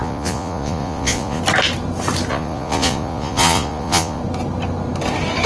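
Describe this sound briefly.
A compact disc being handled, slid out of its sleeve and set into the open CD-ROM drive tray of a Sun Ultra 5 workstation: scattered light clicks and short rustles.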